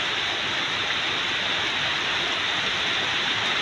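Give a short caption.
Heavy tropical storm rain falling steadily on garden foliage and the ground, a dense, even hiss with no breaks.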